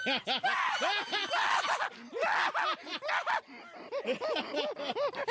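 A scare actor screaming in a jump scare at close range, loud and repeated, with shrieks and laughter mixed in.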